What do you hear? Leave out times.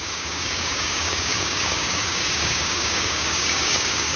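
Rain falling steadily, an even hiss with no breaks.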